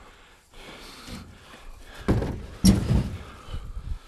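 Firewood rounds of dry black locust knocking and thudding as they are handled at a pickup truck's bed: two hard knocks about half a second apart a little past the middle, the second the sharpest, then lighter knocks near the end.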